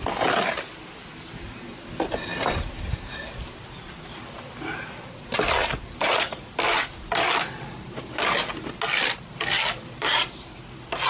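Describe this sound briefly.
Steel bricklaying trowel scraping mortar and tapping against bricks as they are laid.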